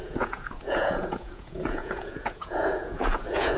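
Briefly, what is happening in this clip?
A hiker's footsteps scuffing and crunching irregularly over rock and a gravelly dirt trail.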